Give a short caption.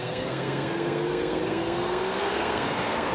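Yamaha Niken's 847 cc three-cylinder engine rising and falling in pitch several times as the rider accelerates and eases off, under steady wind rush on a camera mounted low on the front suspension.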